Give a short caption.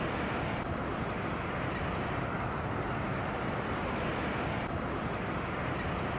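Steady outdoor background noise, an even rushing hiss with faint scattered high ticks.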